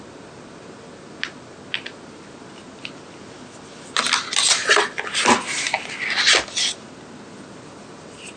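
Small plastic gel-polish bottles being handled. Two light clicks come first. About four seconds in comes a burst of plastic clicking and rattling that lasts nearly three seconds, as a bottle is drawn out of its holder among the others.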